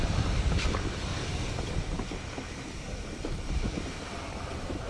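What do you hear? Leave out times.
Mountain bike riding fast down dirt singletrack: a steady rush of wind and tyre noise.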